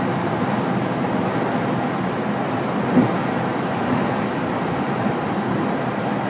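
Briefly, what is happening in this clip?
Steady rush of air around the canopy of a glider in flight, even and unbroken.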